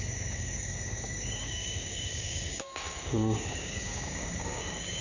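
A single sharp shot from a scoped air rifle, just under three seconds in, over a steady drone of forest insects.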